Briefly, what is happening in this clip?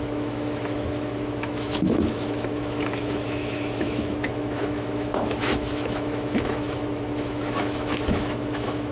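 Metal motorcycle landing-gear units being set into foam packing inserts in a cardboard box: scattered knocks and clunks.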